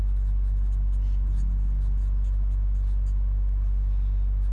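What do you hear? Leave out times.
Felt-tip marker writing on paper: faint, short scratchy strokes as words are written out. Underneath, a steady low electrical hum is the loudest sound.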